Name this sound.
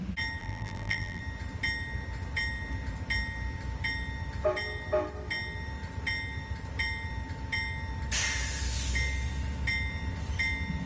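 diesel locomotive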